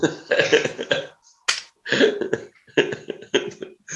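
A man laughing in short, breathy bursts between attempts at a word, with one sharp click partway through.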